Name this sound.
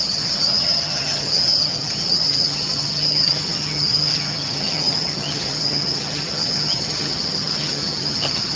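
insects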